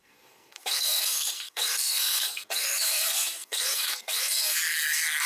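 Hand saw cutting through an OSB board: about four separate scraping strokes roughly a second apart, then continuous faster sawing from about two-thirds of the way in.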